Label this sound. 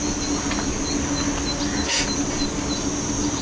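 hatchet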